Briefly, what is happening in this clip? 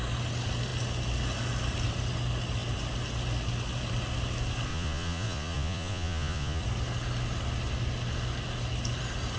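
A motor running steadily at idle with a constant low hum and no change in speed.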